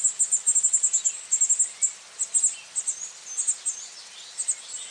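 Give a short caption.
Insects trilling at a high pitch in short, irregular bursts, over and over.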